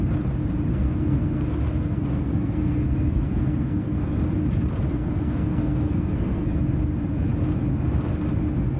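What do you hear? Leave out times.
Cabin noise of a Boeing 787-9 taxiing: a steady low rumble from its GEnx-1B engines at taxi power.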